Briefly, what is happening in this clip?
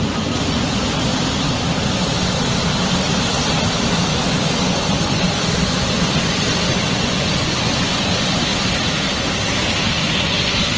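Steady airport apron noise as an airliner is moved slowly across the ramp: a low engine rumble under an even hiss, with no single event standing out.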